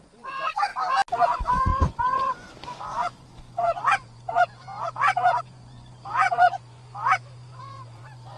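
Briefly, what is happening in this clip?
Canada goose honking.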